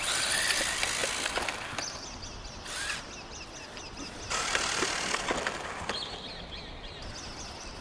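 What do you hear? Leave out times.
Brushless electric motor of a 1/16-scale ZD Racing EX-16 RC drift car whining in repeated bursts of throttle as the car is driven about, the pitch rising and falling with each burst.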